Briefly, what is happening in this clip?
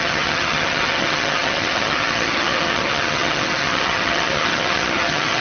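LBL Brenta CD horizontal bandsaw running steadily without cutting wood: a constant mechanical hum from the drive and turning band blade.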